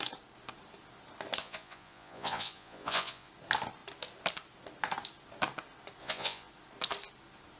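Paint-covered marbles rolling in a cardboard box lid as it is tilted back and forth, knocking irregularly against the cardboard sides, a few knocks a second in clusters.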